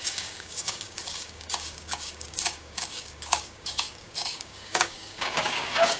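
Kitchen knife chopping scallion on a plastic cutting board: irregular taps of the blade, about two a second, with a louder rustling stretch near the end.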